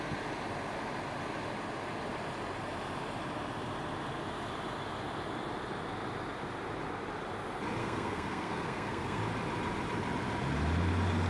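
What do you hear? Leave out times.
Steady outdoor rumble of motor traffic.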